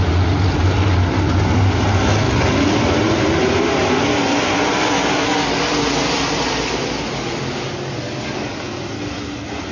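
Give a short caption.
A pack of dirt-track race cars running together, their engines droning steadily as the field circles close by.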